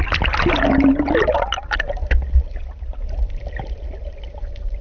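Seawater splashing and bubbling as the camera goes from the surface under the waves, loud for about the first two seconds. Then a quieter underwater hiss with a faint steady hum.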